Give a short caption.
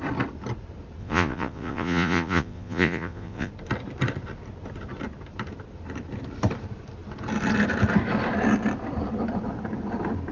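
Small plastic toys being handled and moved about: a run of irregular clicks and taps.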